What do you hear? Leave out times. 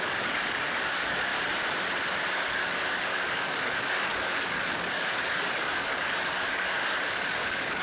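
Flexwing microlight trike's engine running at a steady cruise throttle in flight, a constant drone with no change in pitch, under a steady rush of wind on the microphone.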